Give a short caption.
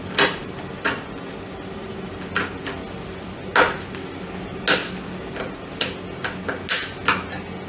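Irregular sharp clicks and taps of a screwdriver turning screws into the plastic housing of a dry iron.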